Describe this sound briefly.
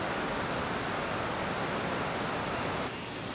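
Steady rushing, hiss-like factory noise of car-plant machinery and moving air.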